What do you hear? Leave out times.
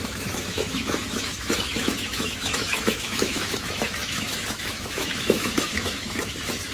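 Several young pigs eating meal from a round trough feeder together: a continuous, dense, wet-sounding chewing and mouthing, made up of many small irregular clicks, with no pauses.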